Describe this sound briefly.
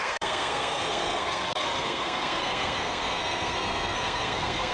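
Snowmaking guns running: a loud, steady, jet-like hiss of compressed air and water spraying from the nozzles.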